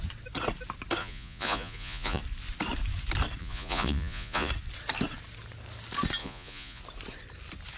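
A digging tool chopping and scraping into soft soil, with irregular sharp clinks and scrapes about once or twice a second, as a hole is dug to recover a metal-detector target.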